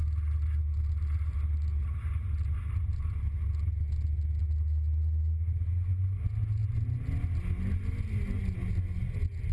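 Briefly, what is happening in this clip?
A car's engine revving up and down repeatedly as it slides sideways in a drift on wet pavement, with the hiss of water spray from the tyres.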